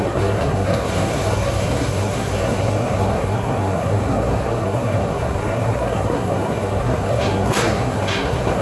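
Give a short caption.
Vertical feed mixer running with a steady drone as feed is bagged from its discharge chute.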